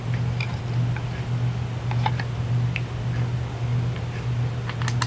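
Small metallic clicks and ticks of an atomizer being threaded onto an ohm reader's connector and the device being handled, with two sharp clicks near the end. A steady low hum runs underneath.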